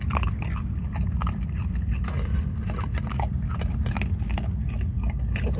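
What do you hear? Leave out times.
Raccoons chewing and crunching dry cat food kibble from a stainless steel bowl: a dense, irregular stream of small crisp crunches and clicks over a steady low hum.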